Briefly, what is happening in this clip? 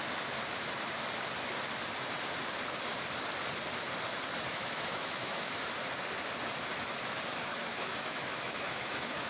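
Small waterfall and the rocky stream below it: a steady, even rush of falling and running water.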